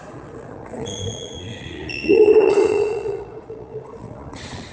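Badminton shoes squeaking on the court floor several times as a player moves, with a sharp hit right at the start. The loudest sound is a lower, drawn-out squeak a little past two seconds in.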